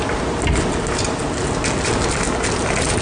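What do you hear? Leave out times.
A few faint, scattered clicks and taps of a small screwdriver and wire being worked into a screw terminal block on a circuit board.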